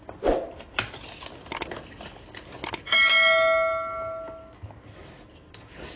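A bell chime sounds once and rings out, fading over about a second and a half. It is the ding of a subscribe-button overlay, and a few clicks and a soft knock come before it.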